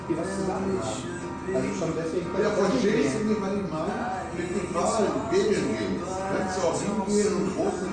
Frohnhausen, Essen, Deutschland - anyway
anyway, berliner str. 82, 45145 essen